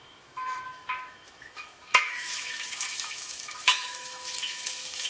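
Cashew nuts dropped into hot ghee in a metal uruli: a few ringing clinks as the first ones hit the pan, then steady sizzling from about one and a half seconds in. Two sharp metal knocks, about one and a half and three and a half seconds in, leave the pan ringing.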